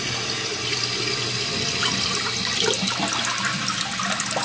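Water spraying steadily out of the top of a defective toilet fill valve and splashing into the tank as it fills. The sound is the valve leaking from its cap instead of filling through its refill hose.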